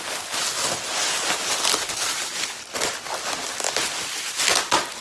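Bubble wrap being handled and unwrapped by hand, crinkling and rustling, with a few sharp snaps about four and a half seconds in.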